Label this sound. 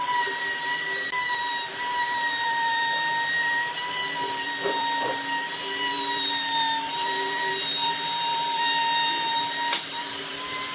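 router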